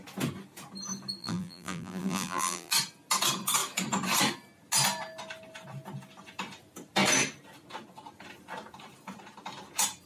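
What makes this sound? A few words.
cordless drill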